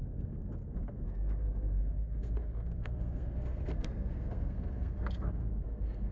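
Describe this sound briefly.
Moving car heard from inside its cabin: a steady low engine and road rumble.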